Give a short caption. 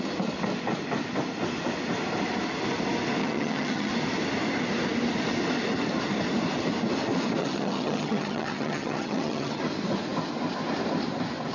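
Diesel freight locomotive running past with a long train of covered steel-coil wagons.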